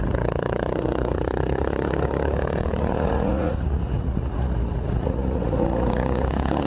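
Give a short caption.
Dirt bike engine revving up and down as it is ridden, its pitch rising and falling again and again with throttle and gear changes, over a steady low rumble.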